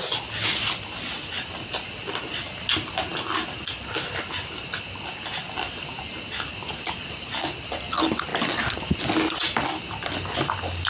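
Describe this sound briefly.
Eating by hand, close up: chewing and crunching raw vegetables such as water spinach with rice, with scattered lip smacks and clicks.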